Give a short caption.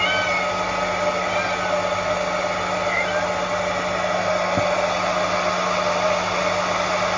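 Hair dryer running steadily with a constant whine while a wet kitten's fur is dried.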